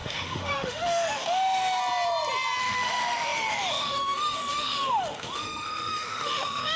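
Crowd yelling and cheering, many high voices overlapping in long drawn-out shouts, loudest about one and a half seconds in.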